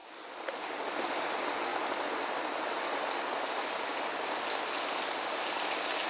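Steady rushing hiss that fades in over the first second, then holds even, with a faint high whine running through it.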